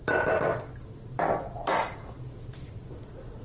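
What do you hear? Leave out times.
Glass kitchenware knocking together as a glass measuring cup is emptied into a glass mixing bowl.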